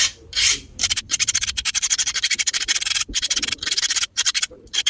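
A Victorinox pocketknife's metal file rasping along a steel knife blade in runs of short, quick strokes with brief pauses. It is taking the burrs off a badly dulled edge and truing it before the blade goes to a sharpening stone.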